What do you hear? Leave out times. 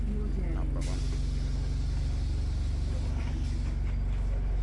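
Diesel bus engine idling with a steady low drone.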